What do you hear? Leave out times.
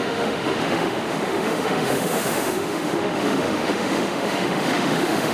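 R142 subway train moving through an underground station.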